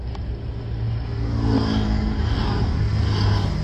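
Steady low rumble of a car heard from inside the cabin, swelling slightly in the middle.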